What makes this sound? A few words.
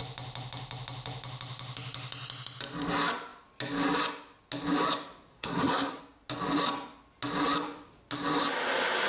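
metalworking tools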